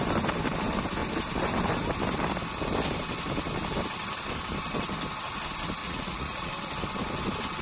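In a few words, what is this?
engine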